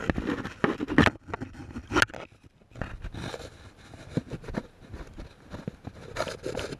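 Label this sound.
fishing reel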